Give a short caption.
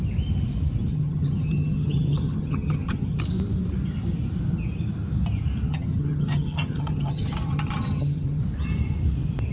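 Birds chirping and calling over a steady low outdoor rumble, with two sharp clicks.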